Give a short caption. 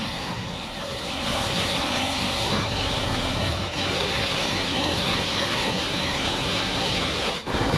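Large band sawmill running and cutting cananga (ylang-ylang) logs.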